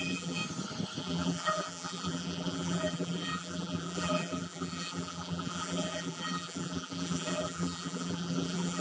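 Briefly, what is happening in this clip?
CNC router spindle whining at a steady pitch while its router bit carves a relief pattern into a wooden panel, with a rough cutting noise underneath.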